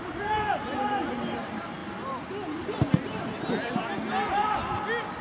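Several voices calling and shouting at once, players and onlookers at a rugby ruck, overlapping throughout, with two short thumps about two and a half seconds in.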